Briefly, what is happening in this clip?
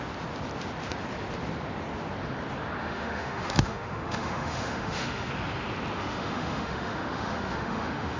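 Ocean surf breaking on the shore, a steady rushing noise.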